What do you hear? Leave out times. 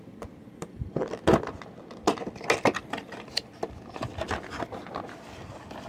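A cardboard-and-clear-plastic toy box being opened by hand: scattered clicks, crinkles and scrapes of stiff plastic and card.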